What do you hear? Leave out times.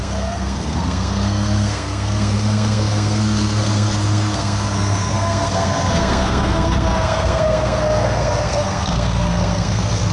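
Battery-powered walk-behind lawn mowers running as they cut heavy, damp roadside grass: a steady electric motor hum under the noise of the spinning blades.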